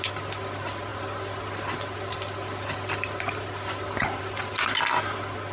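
Small clicks and taps of the plastic and metal parts of a toy's clockwork motor being handled in the fingers, sparse and light, with a louder short clatter about four and a half seconds in. A faint steady low hum sits underneath.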